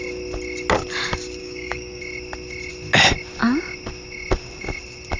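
A few sharp knocks and thuds, the loudest about two and a half seconds in, over a faint high chirp repeating at an even pace.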